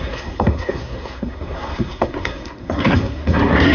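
Handling noise as a person moves from the pressing station to the cutting table: scattered soft knocks and rustles, then a louder low rumble and knocks about three seconds in as she settles at the cutting mat.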